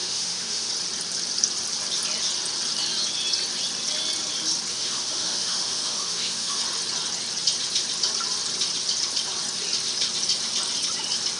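Aquarium air stone bubbling steadily: an even rush of water and bubbles over a faint low hum. Small crackling ticks join in the second half.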